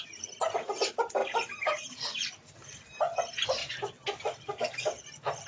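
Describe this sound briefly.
A flock of budgerigars chattering and chirping nonstop in a dense, high warble.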